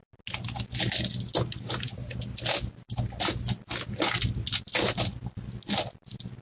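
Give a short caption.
Plastic shrink wrap being torn and peeled off a Blu-ray case, crinkling and crackling in irregular bursts.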